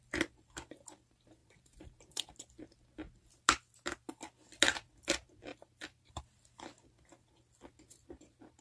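Close-up crunching and chewing of hard chalk: irregular sharp crunches as pieces are bitten off and ground between the teeth, the loudest two a little before four and at four and a half seconds in.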